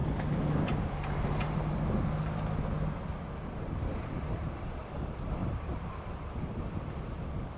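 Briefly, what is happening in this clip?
Heavy semi truck running: a steady low engine and rolling noise.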